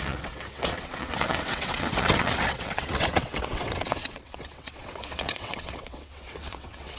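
Rustling of a collapsible nylon mesh keepnet and the clicks and knocks of its hoop rings and metal stake as it is handled and a caught carp is put into it.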